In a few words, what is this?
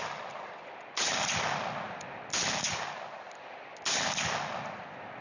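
rifle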